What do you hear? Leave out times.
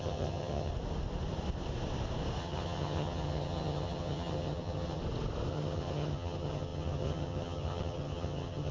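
Go-kart engine running at speed under the driver, picked up by an onboard camera.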